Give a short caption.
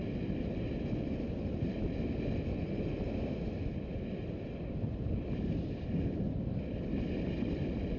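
Adventure motorcycle cruising along a road: wind rushing over the camera microphone and muffled engine running blend into a steady, low rush.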